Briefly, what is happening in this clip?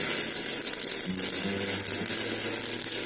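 Electric welding arc crackling and sizzling steadily as a bead is run.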